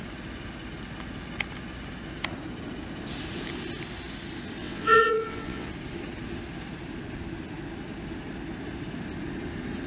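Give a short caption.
Diesel shunting locomotive's engine running as it moves slowly closer, growing steadily louder.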